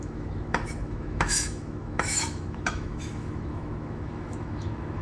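Chef's knife clicking and scraping on a wooden cutting board and against a glass bowl as chopped Kalamata olives are pushed off the blade. A handful of light clicks and two short scrapes, over a low steady hum.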